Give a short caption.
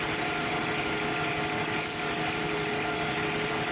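High-speed log saw machine for facial tissue paper running: a steady, loud mechanical din with a constant low hum underneath.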